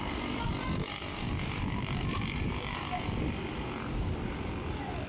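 Distant Airbus A380's four jet engines running as it taxis slowly along the runway, a steady far-off rumble and hiss, with wind buffeting the microphone in uneven low gusts.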